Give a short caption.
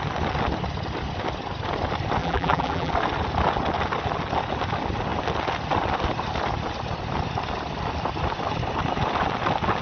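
Motorbike riding heard from the saddle: wind rushing over the phone microphone, with the bike's engine running underneath.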